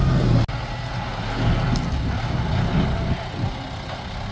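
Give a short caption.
Farm tractor's diesel engine working under load as it drags a disc plough through brush and bamboo, its pitch rising and falling, with a few sharp cracks along the way.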